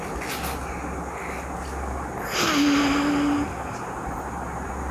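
Mostly quiet, with one breathy sigh about two seconds in that ends in a short held hum of about a second.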